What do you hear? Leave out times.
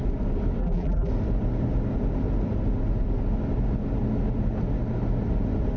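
Steady low rumble of a car driving on a snow-covered highway, heard from inside the cabin: engine and tyre noise on snow, with a few faint ticks here and there.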